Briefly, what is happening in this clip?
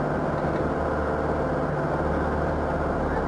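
Backhoe loader's diesel engine running steadily at idle, heard muffled with its low hum shifting slightly now and then.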